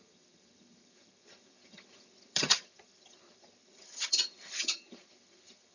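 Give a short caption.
A treeing walker coonhound puppy's front paws hitting a wood-panelled wall.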